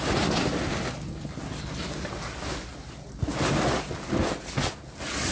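Heavy embroidered upholstery fabric rustling and swishing as it is handled and pulled open, with a few louder swishes a little past halfway.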